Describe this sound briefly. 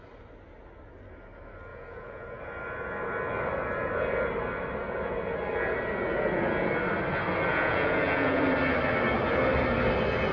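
Airbus A320's CFM56-5B turbofan engines climbing out after takeoff and passing overhead.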